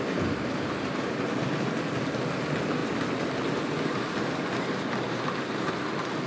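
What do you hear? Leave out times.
Steady rolling noise of Märklin HO scale model freight wagons running along the layout's three-rail track, small metal wheels on rail.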